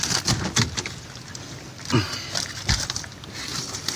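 Fresh-caught reef fish being handled on a boat deck: a quick run of wet slaps and knocks, then a thud near the end. About two seconds in there is a short, low, falling grunt.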